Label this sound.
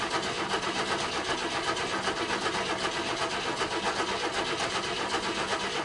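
car starter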